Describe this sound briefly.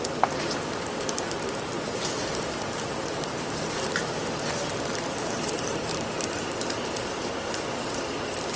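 Bone-in ribeye steak sizzling faintly on the grate over burning charcoal: a steady hiss scattered with small pops and crackles.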